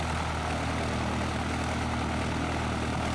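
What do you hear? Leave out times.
A de Havilland DHC-1 Chipmunk's four-cylinder de Havilland Gipsy Major engine idling steadily on the ground, propeller turning.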